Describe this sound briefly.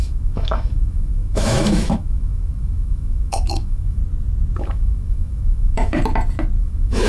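Small objects being handled over a low steady hum: light clicks and clinks of glass and small wooden drawers, with a few short breathy sounds between them.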